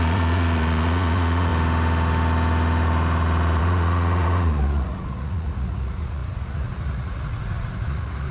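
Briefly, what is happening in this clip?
Small river ferry's engine running steadily under way, heard from the open deck with a strong low hum.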